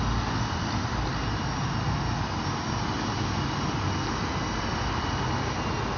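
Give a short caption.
Skydio R1 drone in flight, its rotors making a steady whine over a low rumble.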